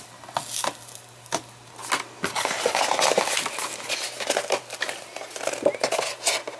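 Paper crackling and rustling in short sharp clicks as the glued spine of a paperback coloring book is flexed and worked loose, with an X-Acto knife scraping along the binding: the glue cracking as it separates.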